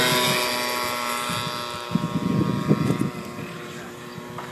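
Nitro RC Vought F4U Corsair's 120-size glow engine droning at a steady pitch and fading as the plane flies away. A few low thumps come about two to three seconds in.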